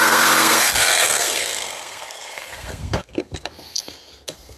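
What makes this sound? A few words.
jigsaw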